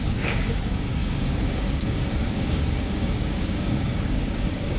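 Pickup truck driving slowly, heard from inside the cab: a steady low engine and road rumble, with a short faint click about two seconds in.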